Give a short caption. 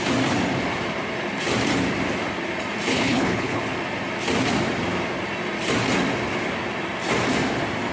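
Shine Straw paper straw making machine running.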